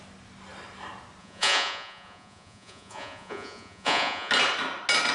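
Sharp metallic knocks and clanks as a heavy metal pump adapter is handled on a steel workbench: one loud clank about one and a half seconds in, then a quick run of four or five more in the second half.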